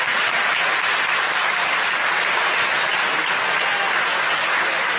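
A crowd applauding steadily, greeting the confirmed stage separation of the Falcon 9 rocket.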